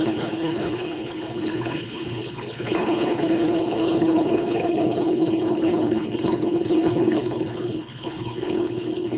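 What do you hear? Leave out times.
Green plastic fidget spinner spinning flat on a wooden tabletop, giving a steady whirring hum with a hiss over it that swells and dips a few times.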